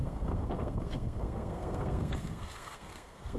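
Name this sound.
footsteps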